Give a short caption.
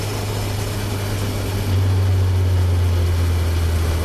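Honda CB1000R's inline-four engine and exhaust running while the motorcycle is ridden, heard as a loud, steady low hum picked up by on-bike microphones.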